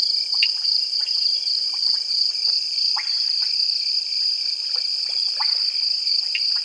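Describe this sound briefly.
Night chorus at a waterhole: a steady, high, fast-pulsing insect trill.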